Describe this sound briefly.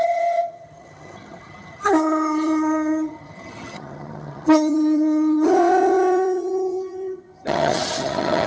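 British Rail Class 66 diesel freight locomotive's two-tone air horn played as a long multi-note sequence of short high and low blasts.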